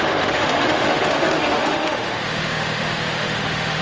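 Vintage tractor engines running in the field: first the 1947 John Deere Model A's two-cylinder engine, then, from about halfway, a steadier engine hum from a 1968 Ford 4000 tractor.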